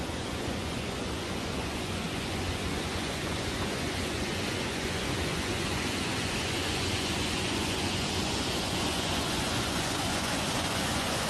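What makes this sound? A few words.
waterfall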